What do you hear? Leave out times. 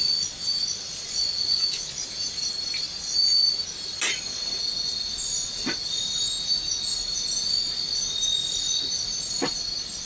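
Forest insect chorus making a steady high-pitched drone.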